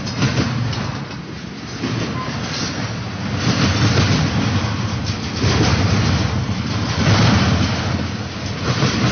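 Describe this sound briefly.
Intermodal freight cars rolling past at speed, their steel wheels clacking over the rail joints. The clatter swells and fades in a regular rhythm as each car goes by, with a faint high wheel squeal now and then.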